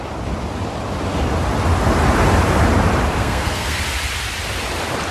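A broad rushing noise that swells over the first two seconds or so, peaks, then holds roughly steady.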